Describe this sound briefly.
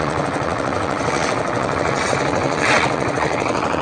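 An engine running steadily.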